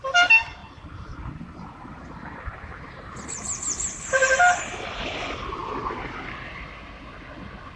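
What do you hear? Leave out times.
Car horns tooting on a street.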